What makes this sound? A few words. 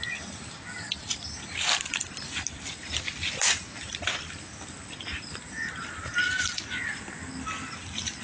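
bird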